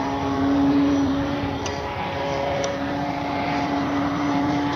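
Brushless electric motor and 12-inch propeller of an FMS Ranger 1800mm RC plane in flight: a steady droning whine that fades and drops slightly in pitch near the end.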